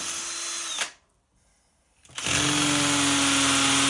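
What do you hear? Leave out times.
Ryobi 18-volt cordless drill with a special masonry bit boring into a hard concrete lintel. A brief blip of the trigger comes first.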